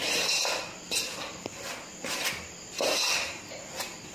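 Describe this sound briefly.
A hand kneading flour, curd and milk into bhatura dough in a stainless steel bowl.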